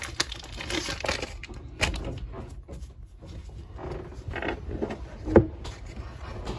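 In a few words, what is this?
foil wrapper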